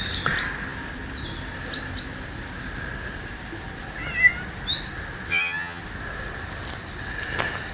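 Small woodland birds chirping on and off, short high notes and brief rising calls scattered through, faint over a quiet background.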